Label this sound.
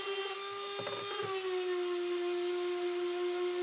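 sander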